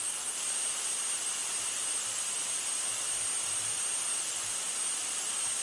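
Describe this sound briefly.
Steady hiss of background recording noise, with a faint high-pitched steady tone above it.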